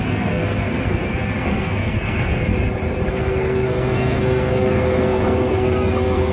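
Diesel freight locomotive passing close by: a steady low engine rumble, with a steady whine coming in about four seconds in.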